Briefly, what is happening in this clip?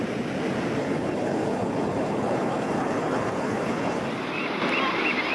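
Steady rush of sea surf and wind.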